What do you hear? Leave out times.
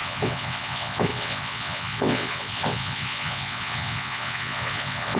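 Coconut milk simmering in a nonstick pan with a steady sizzling hiss, while a wooden spatula stirs through tuna and moringa leaves, knocking and scraping against the pan now and then.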